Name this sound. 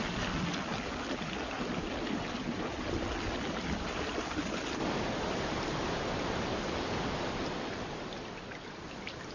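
floodwater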